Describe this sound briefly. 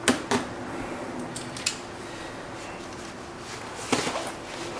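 Cardboard box being handled and cut open: scattered knocks, taps and scrapes on the cardboard with rustling between them, and a blade working along the taped edge.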